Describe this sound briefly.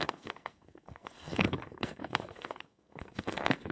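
Glossy magazine pages being handled by hand: crinkling, rustling and flipping in irregular bursts separated by short pauses.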